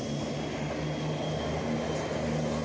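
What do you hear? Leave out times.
CrossCountry Class 170 Turbostar diesel multiple unit passing close by: its underfloor diesel engines give a steady low drone over the rumble of wheels on the rails.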